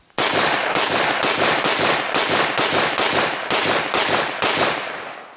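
Rapid semi-automatic gunfire: a steady string of about eleven shots, roughly two a second, each with an echoing tail, starting about a third of a second in.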